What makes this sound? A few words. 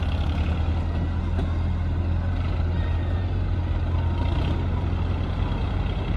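tractor engine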